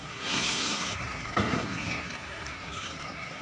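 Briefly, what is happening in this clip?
Heavy diesel truck engines idling steadily.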